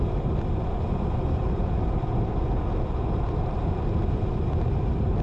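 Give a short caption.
Wind rushing over a camera microphone while cycling on the road.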